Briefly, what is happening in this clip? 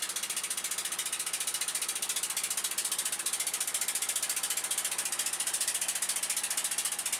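Open wooden motorboat's engine running steadily under way, giving a fast, even mechanical clatter.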